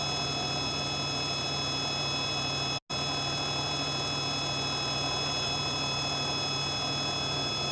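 Steady whine and drone of a helicopter's turbine engine and rotor, a mix of fixed high and low tones that never changes in pitch. It drops out for a split second about two and a half seconds in.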